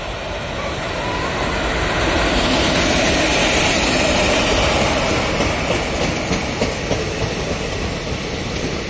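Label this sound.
train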